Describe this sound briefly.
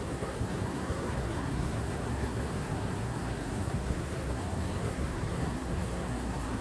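The Rhine Falls, a wide river waterfall in high flow, with white water rushing and crashing over rocks in a loud, steady noise.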